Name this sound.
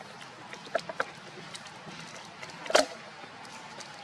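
plastic bottle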